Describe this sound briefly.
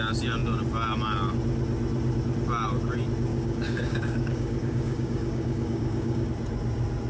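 Semi truck's diesel engine running steadily at low speed, heard from inside the cab.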